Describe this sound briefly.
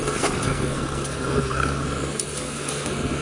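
Diesel engines of a JCB backhoe loader and a tractor running steadily as the backhoe's rear bucket digs into wet clay.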